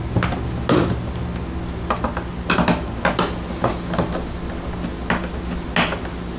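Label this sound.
hand tool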